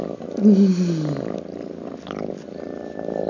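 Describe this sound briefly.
Tabby kitten purring steadily under stroking, a low pulsing rumble.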